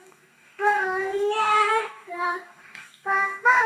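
A high solo voice singing unaccompanied, holding long notes in short phrases with brief pauses between them.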